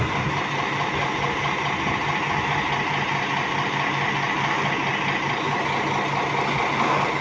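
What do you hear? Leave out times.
Mercedes-Benz Citaro city bus's rear-mounted engine idling steadily while the bus stands still, heard from just behind it: an even low hum.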